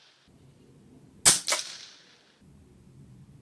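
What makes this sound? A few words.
air rifle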